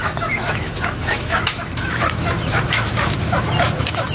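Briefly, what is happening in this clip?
Young chickens cheeping and clucking in many quick, short calls, with a few sharp taps among them.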